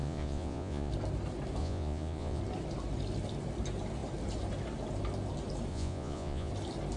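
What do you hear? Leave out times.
Steady mix of running shower water and rain, with scattered drop ticks, over a low, uneven hum from a running washing machine.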